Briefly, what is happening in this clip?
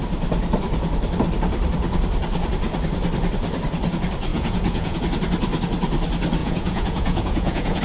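Narrow-gauge train running, heard from on board: a steady, even rumble with no breaks.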